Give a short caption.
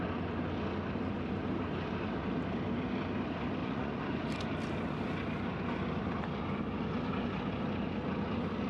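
Steady low drone of ship engines and machinery from a large car ferry and its escorting tugboats passing close by: an even hum under a wash of engine and water noise.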